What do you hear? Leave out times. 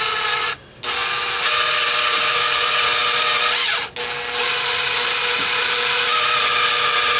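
Cordless drill boring a pin hole through a Porsche 996 Turbo coolant pipe fitting, so that the fitting can be pinned against popping out. The motor whines steadily in three runs.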